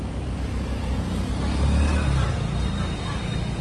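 Street traffic: a steady wash of road noise with a low engine rumble that swells about halfway through as a vehicle passes.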